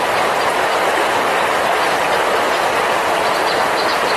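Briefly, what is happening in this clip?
River water rushing steadily over a stony bed, an even hiss with faint ticks and splashes scattered through it.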